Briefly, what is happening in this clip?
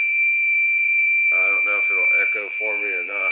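A homemade 555-timer oscillator circuit, amplified through a small speaker, puts out a steady high-pitched whine. Garbled, unintelligible voice-like sounds come through it several times.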